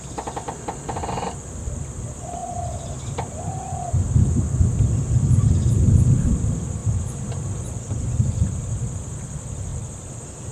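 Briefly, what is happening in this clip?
Insects droning steadily at a high pitch.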